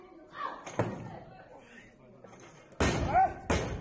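Loaded Olympic barbell with bumper plates dropped onto the lifting platform about three seconds in: one loud slam followed by a few quick bounces of the bar.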